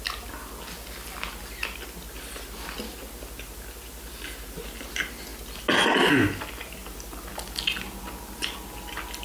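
Close-up chewing of a burger: faint wet mouth clicks and smacks, with one short, loud vocal sound falling in pitch about five and a half seconds in.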